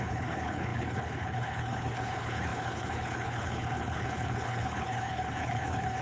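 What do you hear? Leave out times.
Inboard diesel engine of a wooden abra water taxi running steadily, heard from aboard.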